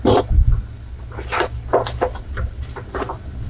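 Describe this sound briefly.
Metal spatula scraping and knocking against a metal kadhai while stirring a thick, lumpy rice-flour dough, in irregular strokes.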